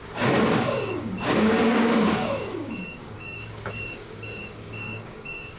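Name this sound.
depth alarm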